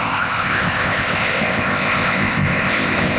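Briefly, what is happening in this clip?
Nissan GU Patrol's 3.0-litre four-cylinder turbo-diesel working hard in low-range third gear, pulling up a soft sand dune climb. It grows steadily louder as the truck comes up the slope.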